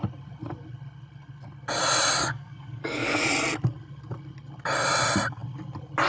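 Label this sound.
owl chick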